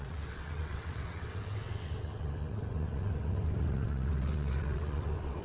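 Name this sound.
train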